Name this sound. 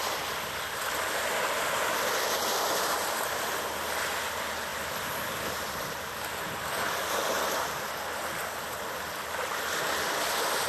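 wind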